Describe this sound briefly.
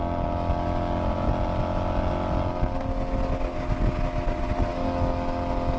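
Maserati Quattroporte Sport GTS's Ferrari-built 4.7-litre V8 accelerating, its note climbing slowly and steadily.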